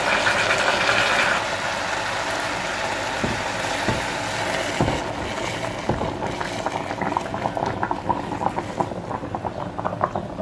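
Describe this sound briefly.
Steamed chicken sizzling in a hot pan.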